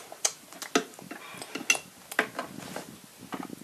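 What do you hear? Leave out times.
Irregular light clicks and taps of small plastic toy figures and a toy plate being handled and set down on a hard toy tabletop.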